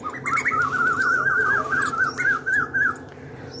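A bird calling: a quick warbling run of rising-and-falling notes that lasts about three seconds and stops shortly before the end.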